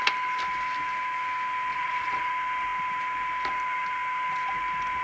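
Steady single-pitch test tone from the loudspeaker of a DNT Contact 40 CB radio, with hiss behind it. The receiver is picking up and demodulating a tone-modulated test signal from a signal generator, which shows the set is receiving.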